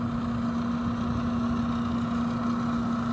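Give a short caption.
Six-row rice combine harvester running as it cuts standing rice.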